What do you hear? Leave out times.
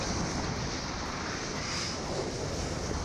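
Surf water rushing and splashing close against a camera held at the waterline as a bodyboard rides a wave, with wind buffeting the microphone.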